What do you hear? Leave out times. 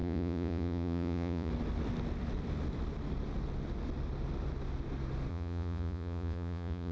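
BMW GS Adventure motorcycle's twin-cylinder engine pulling through the gears.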